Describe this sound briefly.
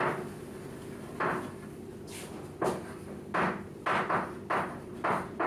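Chalk knocking and scraping on a chalkboard as words are written: a few separate strokes.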